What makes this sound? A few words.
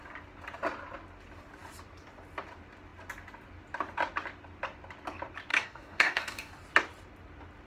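computer cart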